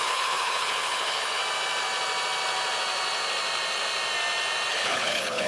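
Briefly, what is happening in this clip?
Big corded electric drill with a 1¼-inch bit boring into a bowling ball.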